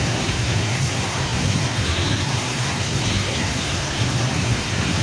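A strong artificial rock waterfall, water pouring in many streams over stone ledges into a pond: a steady, even splashing.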